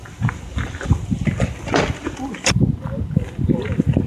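A 36-inch unicycle's tyre and the rider's feet crunching and scuffing on loose gravel as the rider mounts and sets off: an irregular run of short crunches and knocks, the sharpest about two seconds in.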